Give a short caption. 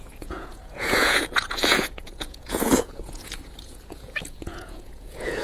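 Eating sounds: repeated, irregular bites and wet chewing of a large pan-fried dumpling, with some crunch from its browned fried wrapper.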